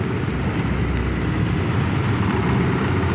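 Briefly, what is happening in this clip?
Steady drone of a moving vehicle's engine with a continuous hiss of tyres and traffic on a rain-soaked road, heard from inside the vehicle.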